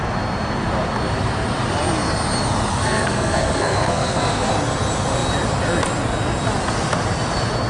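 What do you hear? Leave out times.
Freewing F-22 model jet's twin electric ducted fans in flight.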